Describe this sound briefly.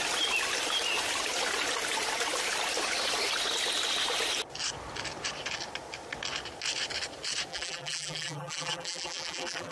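Steady aquarium water hiss with a few faint bubbling chirps.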